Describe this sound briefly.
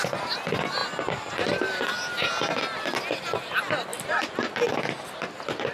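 Aerial fireworks bursting overhead: a rapid, irregular string of bangs and crackles, with voices of onlookers in between.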